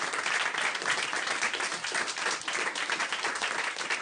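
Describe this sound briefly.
A small group of people applauding, many hands clapping at once, steady throughout.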